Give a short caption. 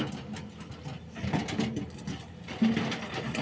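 Volvo excavator's diesel engine working under hydraulic load, the engine note swelling and easing in cycles as the machine digs and swings, with rocks and dirt clattering as they drop into a dump truck's steel tipper body.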